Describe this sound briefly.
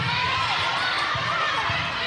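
Players and spectators shouting and calling out over each other during a volleyball rally in a gym, with sneakers squeaking on the court floor and the dull thuds of footfalls and ball contacts.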